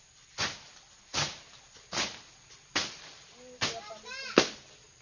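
Seven sharp strikes of a hand tool at a steady pace, about one every 0.8 seconds; the sixth, a little past halfway, is the loudest. A steady high-pitched insect drone runs underneath.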